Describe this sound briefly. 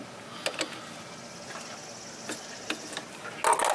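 Small metal clicks and clinks of a wrench and the accelerator cable's threaded adjuster fitting being worked at the pedal assembly.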